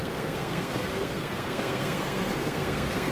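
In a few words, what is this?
rain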